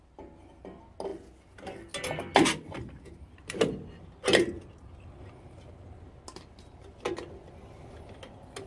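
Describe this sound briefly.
Metal clicks and clanks of a Ford Courier's rear drum brake parts, shoes, return springs and handbrake lever, being unhooked and handled with pliers.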